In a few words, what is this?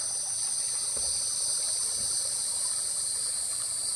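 insects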